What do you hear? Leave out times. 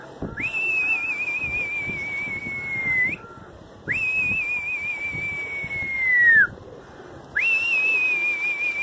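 A pigeon keeper whistling to his flock as it flies overhead: about eight long, high whistles one after another.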